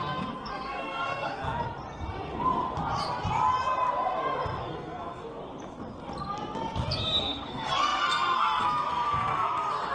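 Volleyball rally in a gym: high voices of girls calling and shouting on and off, over scattered thuds of the ball being struck and of players' feet on the sport court.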